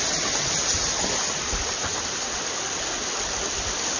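Steady rushing of moving water.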